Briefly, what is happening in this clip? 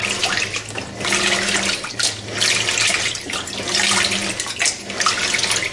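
2001 Simpson Esprit 550 top-load washer agitating its load in water.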